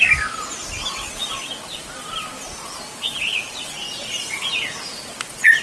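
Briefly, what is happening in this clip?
Red-whiskered bulbul singing.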